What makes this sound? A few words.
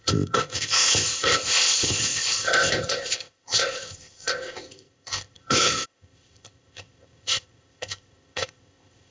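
spoon in wok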